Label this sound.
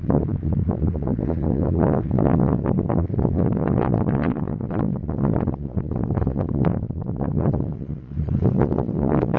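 wind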